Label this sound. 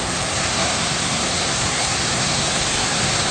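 ambience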